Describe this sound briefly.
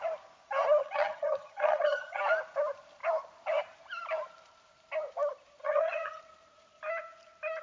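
A pack of beagles in full cry on a chase: a continuous jumble of baying and yelping from many hounds, with one young hound's big, loud voice standing out.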